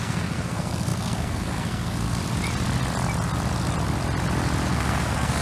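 A loud, steady engine drone with a low hum that holds unchanged throughout.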